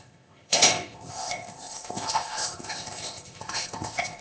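Slotted steel spoon scraping and clinking against an aluminium pressure cooker as raw rice is stirred into cooked chana dal, with short metallic rings. It begins after a brief hush near the start.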